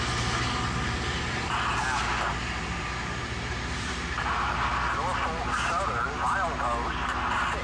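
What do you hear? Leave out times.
Loram rail grinder working as it passes.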